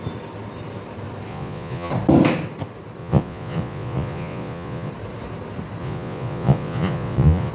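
Aari hook needle punching in and out of cloth held taut for embroidery, giving a few sharp ticks and one louder thump about two seconds in, over a faint steady hum.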